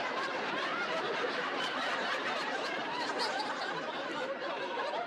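Studio audience laughing, a long unbroken laugh from many people at once.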